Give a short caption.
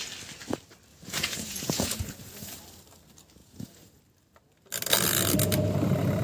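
A few clicks and handling noises.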